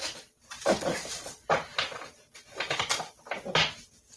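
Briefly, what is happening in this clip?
Tarot cards being handled on a table: a few sharp slaps and taps as cards are laid down.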